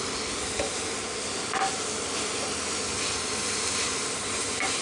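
Aloo methi sabzi sizzling and hissing steadily in a hot wok, with two sharp clicks of the spatula against the pan, one about two seconds in and one near the end.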